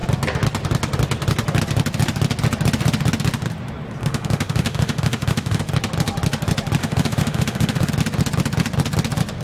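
Leather speed bag being punched in a fast continuous rattle, rebounding off its round wooden platform, with a brief lull a little past three seconds in before the rhythm picks up again.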